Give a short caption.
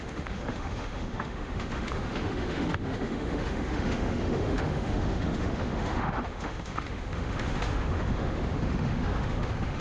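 A mountain bike riding a dirt singletrack: wind buffets the camera microphone over a steady rumble of tyres on dirt and stones, with frequent clicks and knocks from the bike rattling over the ground.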